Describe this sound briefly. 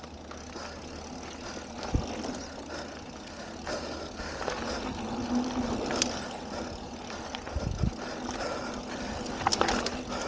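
Mountain bike rolling fast down a dirt trail: steady tyre and rolling noise with frequent short knocks and rattles from the bike over bumps.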